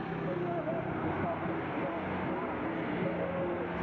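Highway traffic: a vehicle engine running steadily under road noise, with indistinct voices.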